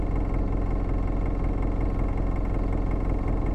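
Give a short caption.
Isuzu Erga city bus's 4HK1-TCS turbo-diesel four-cylinder, heard from inside the cabin. The engine note falls as the bus slows. After a brief lull it runs steadily at idle.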